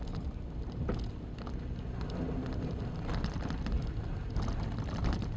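Car driving over a rough unpaved forest road, heard from inside the cabin: a steady low rumble of engine and tyres with frequent small knocks and rattles from bumps in the road.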